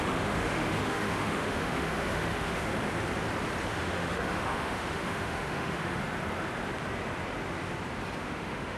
National Sports Complex Station - Traffic noise
Traffic noise, Sony ECM-MS907, Sony Hi-MD MZ-RH1
高雄市 (Kaohsiung City), 中華民國, 25 February 2012, ~19:00